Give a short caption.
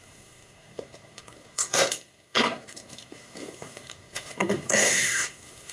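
Scattered knocks and clatter as the sanding drum and tools are handled on a workbench.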